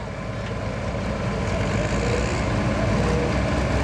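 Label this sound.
tractor engine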